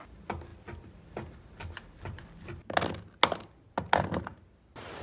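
Kitchen handling sounds: a run of light knocks and clicks from plastic food containers and bottles being set down and handled while a lunch box is packed, the sharpest three or four coming about three to four seconds in. Near the end it cuts to a steady outdoor hiss.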